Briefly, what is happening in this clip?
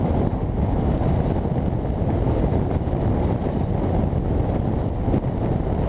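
Heavy wind buffeting a helmet-mounted camera's microphone as a bicycle descends a road at speed, a steady low rushing.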